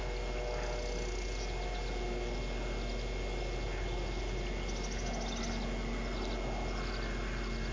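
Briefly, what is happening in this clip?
Steady outdoor background: a constant low drone with a few steady tones, and faint, rapid high-pitched chirps or trills that come and go.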